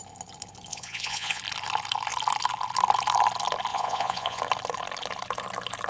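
Coffee being poured in a thin stream into a mug, a steady trickling fill that grows louder about a second in, its pitch edging up slightly as it goes.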